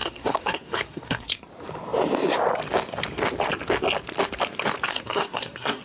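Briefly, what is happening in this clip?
Close-miked eating of spicy stir-fried pork and kimchi: wet chewing, smacking and crunching mouth sounds.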